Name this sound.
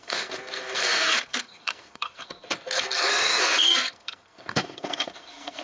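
drill-driver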